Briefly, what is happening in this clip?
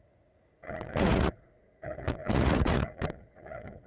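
Remote-control 4x4 truck's electric motor and drivetrain running in short, loud, irregular bursts as the throttle is blipped, heard close up through the body-mounted camera, harsh and distorted.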